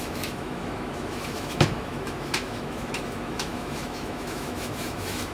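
Hands handling a plastic laptop cooling pad: rubbing against the casing and light knocks, with one sharper knock about one and a half seconds in and a few fainter taps after it.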